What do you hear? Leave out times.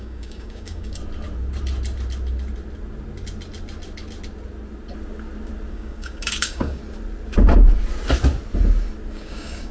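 Knife scoring and trimming the plastic jacket of a coax cable: faint scraping and small clicks.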